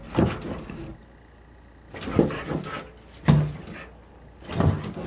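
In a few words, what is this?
dog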